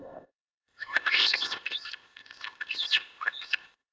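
Rat squeaking: a quick run of high, chirping squeaks in four or five bursts that bend up and down in pitch, starting about a second in. Just before it, a short rising whoosh fades out.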